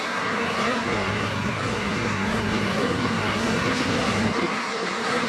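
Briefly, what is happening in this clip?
Large crawler excavator's diesel engine running steadily under working load.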